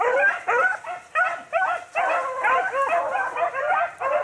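Dogs yipping and barking in a rapid, excited series of high, rising-and-falling yelps, several voices overlapping.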